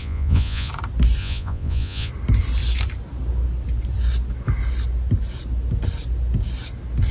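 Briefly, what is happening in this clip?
Kneaded eraser dragged over the aged paper cover of a 1945 comic book to dry-clean surface dirt.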